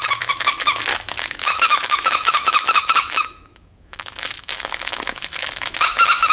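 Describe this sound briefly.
Plush monkey dog toy with a squeaker, squeezed in four bursts of rapid squeaks. Fainter crinkling from the toy comes in between the bursts.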